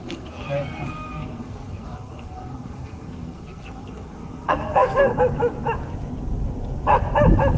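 Domestic fowl calling in two bursts of rapid, repeated calls, the first about four and a half seconds in and the second near the end.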